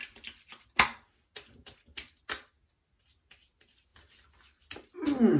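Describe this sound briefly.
Wet hands slapping and patting aftershave splash onto a freshly shaved face and neck: a string of sharp, irregular pats and claps.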